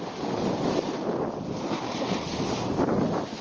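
Sea water rushing and splashing along a boat's bow, with wind buffeting the microphone in uneven gusts.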